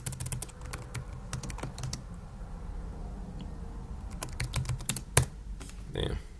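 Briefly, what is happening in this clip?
Computer keyboard typing: two runs of rapid keystrokes.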